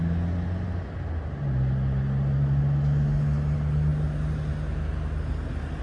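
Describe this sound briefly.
Steady motorway traffic noise.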